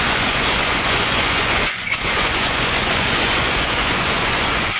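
Cordless impact wrench hammering on a wheel hub's center nut to loosen it so the hub and bearing can be pulled. It runs in two long bursts with a brief break about two seconds in, and stops just before the end.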